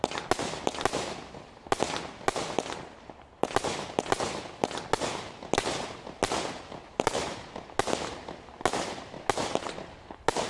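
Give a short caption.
Standard Fireworks 'Witchcraft' barrage, a multi-shot firework cake, firing shot after shot.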